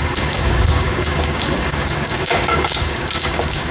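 Whole spices crackling in hot oil in a kadhai: scattered sharp pops and ticks over a low steady hum.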